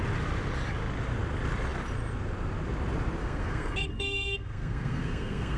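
Riding a 2017 KTM Duke 390 single-cylinder motorcycle slowly through city traffic: a steady low rumble of engine and wind on the bike-mounted microphone. A vehicle horn honks once, for under a second, about three and a half seconds in.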